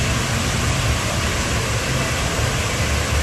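Steady low rumble under a constant hiss.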